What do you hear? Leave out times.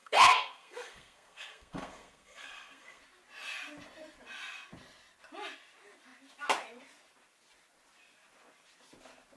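Children wrestling: scattered slaps and thumps of hands and bodies, with voices and laughter.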